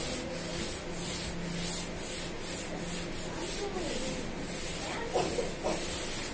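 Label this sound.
chalkboard eraser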